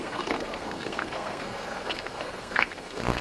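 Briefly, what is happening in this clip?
Water splashing and lapping around outrigger canoes, with scattered small splashes and faint voices, under the hiss of an old film soundtrack.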